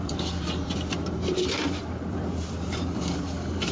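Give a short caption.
Soft rustling and a few faint scrapes of a disinfecting wipe being handled and rubbed over the hands.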